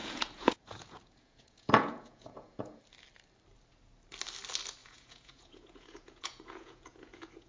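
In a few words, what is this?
fried food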